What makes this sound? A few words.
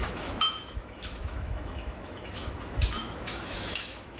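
spoon and bowl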